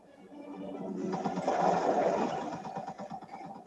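Helicopter rotor chop, faint, swelling over the first two seconds and then fading again.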